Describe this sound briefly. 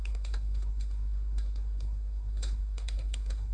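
Typing on a computer keyboard: irregular runs of keystroke clicks over a steady low hum.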